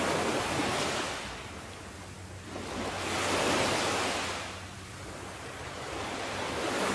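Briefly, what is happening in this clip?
Small sea waves breaking and washing up a beach.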